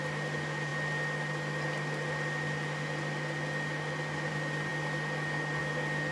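Steady hum and hiss of a kitchen fan running, with a thin constant high whine over it.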